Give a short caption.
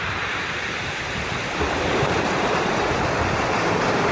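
Waves breaking on a steep shingle beach.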